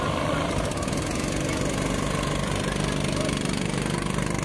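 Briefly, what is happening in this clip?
270 cc go-kart engines running as several karts lap the track, a steady mix of engine noise with the revs rising and falling slightly as they pass through the corners.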